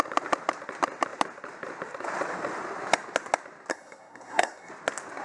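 Paintball markers firing: a rapid string of sharp pops in the first second and a half, then scattered shots in small groups.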